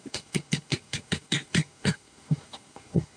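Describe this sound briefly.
Mouth noises of a person eating a mouthful of dry ground cinnamon: a quick series of small clicks and smacks of chewing.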